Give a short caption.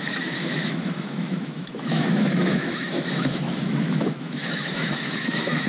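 Spinning reel being cranked in three spells with short pauses between, its gears giving a steady whir.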